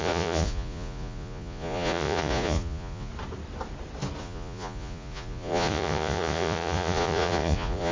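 Domestic electric sewing machine stitching a zipper tape to fabric with a zipper foot. It runs in stop-start spurts: briefly at the start, again about one and a half seconds in, then a longer run of about two seconds near the end.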